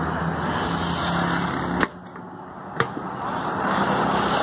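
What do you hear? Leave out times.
Street traffic: vehicle engines running and passing with a steady hum.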